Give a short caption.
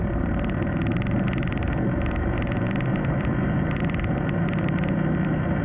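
ATV engine running steadily while riding along a dirt trail, with a rough, unbroken mechanical drone.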